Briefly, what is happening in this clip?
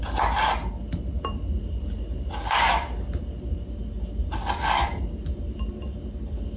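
A knife slicing through cherry tomatoes and tapping down on a plastic cutting board.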